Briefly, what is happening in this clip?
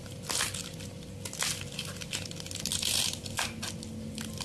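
Kitchen knife chopping cabbage on a wooden cutting board: irregular sharp knocks of the blade on the board, with crinkling and tearing of the cabbage leaves as they are handled.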